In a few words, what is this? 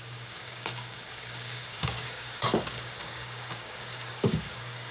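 cooking utensils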